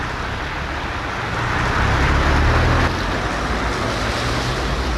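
Street traffic going by, swelling as a vehicle passes about two to three seconds in, then cutting off abruptly to a steadier, quieter hum.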